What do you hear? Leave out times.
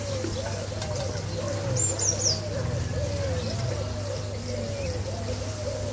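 Birds calling.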